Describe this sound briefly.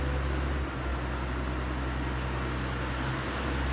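Diesel engine of a self-propelled multi-axle modular transporter running as it creeps along under a heavy barge hull, a steady low drone.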